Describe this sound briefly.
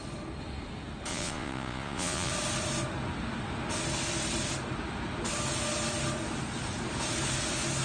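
Automatic spray-painting machine.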